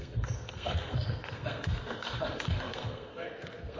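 Table tennis rally: the celluloid ball clicks sharply off the bats and table in quick succession, about two hits a second, with thuds of the players' feet on the court floor.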